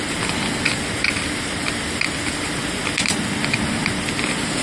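Fingernails picking at a tiny toy book, making a few faint, scattered clicks and taps over near silence, the loudest a quick double click about three seconds in.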